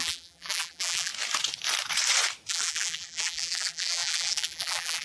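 Small clear plastic bags of diamond-painting drills crinkling and rustling in irregular bursts as they are handled and sorted by hand.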